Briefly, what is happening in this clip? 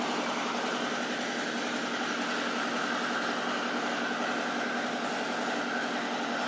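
A steady droning hum over an even background hiss, with no breaks.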